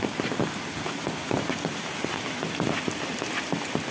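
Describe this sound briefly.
Steady rain falling.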